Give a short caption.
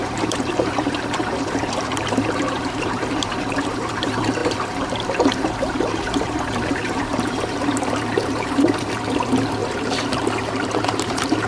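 Lake water lapping and trickling, with small irregular splashes and clicks scattered throughout.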